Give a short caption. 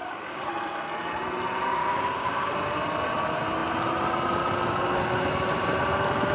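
Electric dirt bike's motor and drivetrain whining under way, with tyre hiss on the wet road and wind on the microphone.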